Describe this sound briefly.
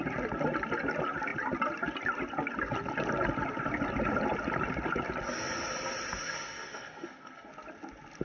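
A scuba diver breathing through a Mares regulator, heard underwater.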